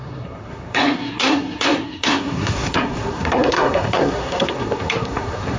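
Hand tool striking a metal gooseneck fitting where the boom meets the mast: four sharp blows about half a second apart, each with a short ring, then lighter irregular clinks and taps of metal on metal. This is work on gooseneck fittings that had come loose.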